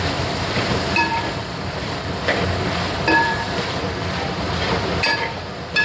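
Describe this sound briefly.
Mutton and onion-tomato masala frying in coconut oil, a steady sizzle.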